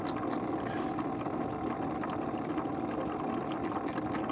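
A small engine running steadily with an even drone, with a few faint light clicks over it.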